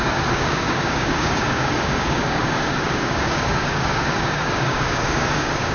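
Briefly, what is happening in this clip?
Steady rumble and hiss of a Rotterdam metro train running, heard from inside the passenger car.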